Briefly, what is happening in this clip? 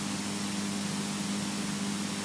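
Steady in-flight cabin noise of a Robin DR400 light aircraft: an even hiss of airflow and engine noise with a steady low hum, holding constant throughout.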